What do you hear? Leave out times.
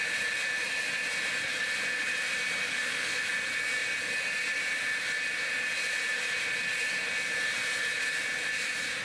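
F-4F Phantom's General Electric J79 turbojet engines running steadily: a loud, even jet rush with a constant high whine on top.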